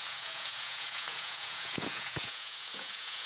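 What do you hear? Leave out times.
Sliced onion, whole spices and grated garlic sizzling in hot oil in a metal kadhai, with a steel spoon scraping and tapping against the pan as they are stirred; the onion is being fried until it turns pink.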